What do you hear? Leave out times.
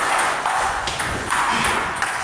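Table tennis rally: a celluloid ball clicking off rubber bats and the table top in a quick, uneven run of sharp pings.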